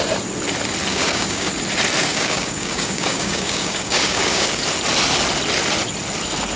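Rustling and crinkling of a rice-packet food wrapper being handled while eating, irregular crackles with one sharper click about a second in.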